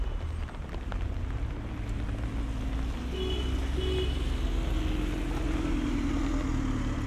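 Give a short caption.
Traffic on a rain-wet street.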